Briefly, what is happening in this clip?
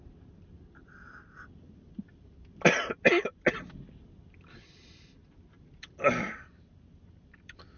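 A man coughing in short fits after a swallow of liquid cold medicine went down the wrong pipe.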